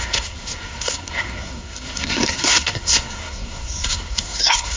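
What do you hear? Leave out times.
Miniature pinscher puppies playing in crusty snow.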